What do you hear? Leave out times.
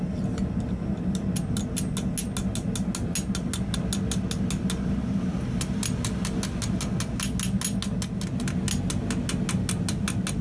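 Steady machine hum of the smithy with runs of rapid light metallic clicking and a few sharper metal knocks, as a hot split bar is twisted in a leg vise with a twisting wrench.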